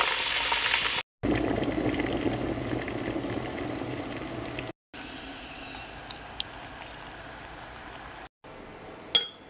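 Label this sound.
teaspoon and mug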